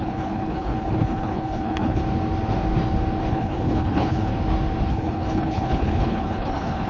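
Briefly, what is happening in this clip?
Diesel railcar heard from inside the carriage, running with a steady high tone.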